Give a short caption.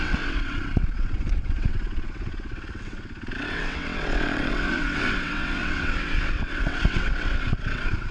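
Yamaha enduro motorbike engine running hard and revving up and down as the bike is ridden through mud and ruts, with clatter from the bike over the rough ground.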